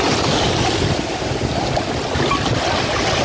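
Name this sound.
sea waves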